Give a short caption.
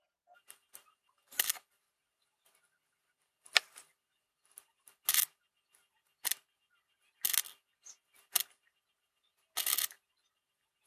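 Small clicks and taps of hands handling LEDs, a circuit board and tape on a cork mat.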